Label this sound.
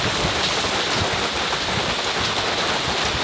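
rain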